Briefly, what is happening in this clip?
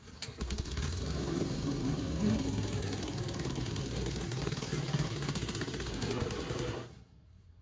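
Small petrol lawn mower engine running steadily in two stretches.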